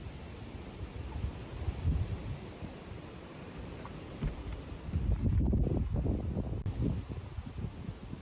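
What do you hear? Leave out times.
Wind blowing through trees, with leaves rustling and gusts buffeting the microphone in low rumbles.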